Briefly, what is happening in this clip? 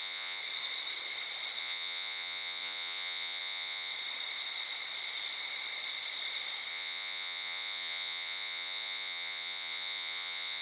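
Night insect chorus of crickets.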